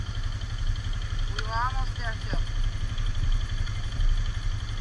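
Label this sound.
engine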